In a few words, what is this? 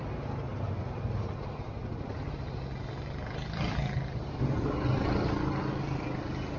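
ATV engine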